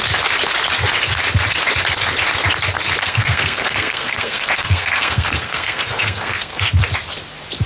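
Audience applauding, a dense patter of clapping that thins and dies away near the end.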